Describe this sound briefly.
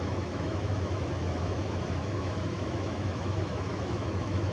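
Steady background rumble and hiss with a low hum, unchanging throughout and with no distinct events.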